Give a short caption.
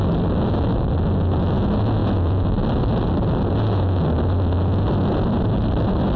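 A radio-controlled model's motor running steadily, heard as a loud, distorted hum through the overloaded microphone of a small onboard camera.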